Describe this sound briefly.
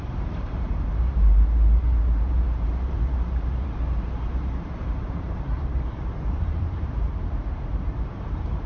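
City street traffic at an intersection: a steady low rumble of idling and passing vehicles.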